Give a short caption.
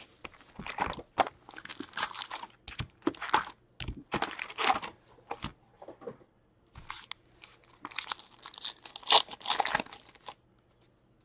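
Hockey card box and its foil card packs being handled and ripped open.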